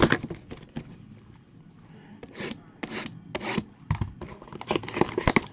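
Hands rubbing and scraping a shrink-wrapped cardboard trading-card box as it is opened, in a string of short, irregular rustles and scrapes with some tearing of the plastic wrap.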